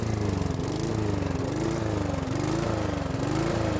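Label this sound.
lawn mower engine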